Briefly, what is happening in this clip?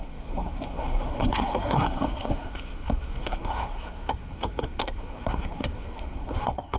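Scattered clicks, knocks and scrapes of a Mercedes 300SD centre console switch panel being worked loose by hand from its trim.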